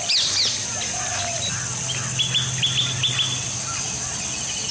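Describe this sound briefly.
Green bee-eater calling: high, rapid chirps in short runs.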